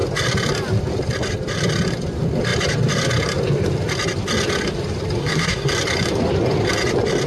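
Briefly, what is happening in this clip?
Bicycle rolling over hard-packed desert dust, heard from a camera mounted on the bike: a steady rumble and scraping of the tyres, with a fast rattle from the bike and mount.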